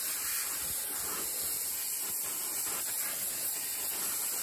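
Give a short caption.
Pressure-washer jet of water spraying steadily against a car's alloy wheel and tyre, rinsing off the wheel cleaner.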